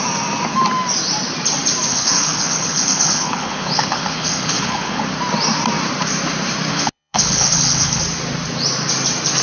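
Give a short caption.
Outdoor forest ambience.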